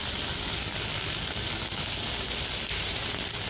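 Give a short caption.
Chicken sizzling in wire grill baskets over hot charcoal: a steady hiss with scattered small pops and crackles.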